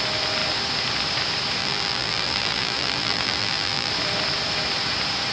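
Steady in-flight cockpit noise of a C-130 airtanker, heard through the crew intercom audio: an even hiss with a few faint steady hum tones underneath.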